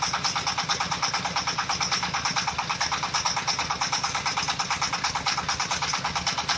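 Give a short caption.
AMEC ZS-1125 single-cylinder diesel engine running steadily with an even, rapid pulsing beat and a steady whine over it.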